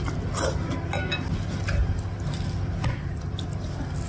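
Close-miked eating: noodles slurped and chewed, with a handful of sharp clicks from a wooden spoon against a ceramic soup bowl, over a steady low hum.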